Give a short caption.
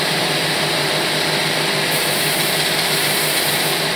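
A hacksaw cutting a thin metal rod held in a lathe chuck.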